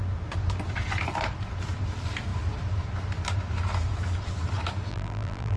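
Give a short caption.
A household furnace running with a steady low hum, under scattered light clicks and rustles of small objects being handled.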